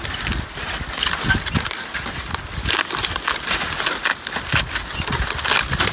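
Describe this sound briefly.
Aluminium foil crinkling as it is pulled open by hand from foil-wrapped baked potatoes.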